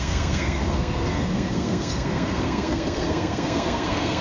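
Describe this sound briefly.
CSX freight train rolling past close by, a long string of covered hopper cars with wheels running on the rails.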